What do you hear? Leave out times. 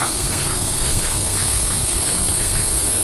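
Steady high-pitched drone of insects.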